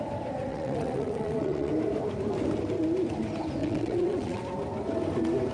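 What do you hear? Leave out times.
A flock of pigeons cooing: many low, wavering coos overlap into a steady murmur of calls.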